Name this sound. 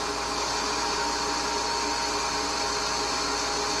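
vacuum pump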